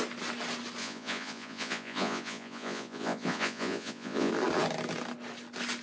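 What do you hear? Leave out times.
Zipper of an overstuffed fabric compression packing cube being pulled closed in many short, uneven strokes, with scraping and rustling as the packed cloth cube is handled and squeezed.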